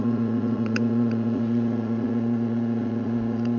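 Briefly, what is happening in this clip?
Steady electrical hum, with its strongest tone near 240 Hz over a lower band near 120 Hz, running under the whole stretch.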